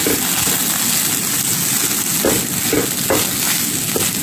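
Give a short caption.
Fried rice with broccoli sizzling in a hot skillet while a wooden spatula stirs and turns it, with irregular knocks and scrapes of the spatula against the pan.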